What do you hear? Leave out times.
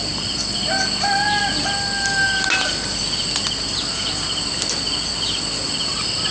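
Steady insect chorus with a fine pulsing high buzz.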